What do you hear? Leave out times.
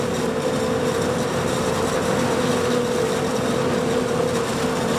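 Self-propelled forage harvesters chopping maize, with tractors running alongside: a loud, constant machine drone holding a steady pitch.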